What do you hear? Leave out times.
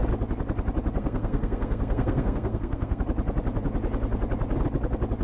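Helicopter rotor sound: fast, even, loud chopping beats of spinning blades, steady throughout.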